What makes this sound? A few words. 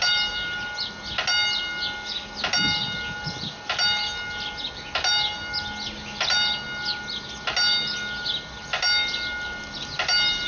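level crossing bell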